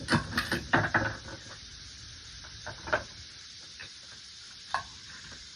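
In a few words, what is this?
clicks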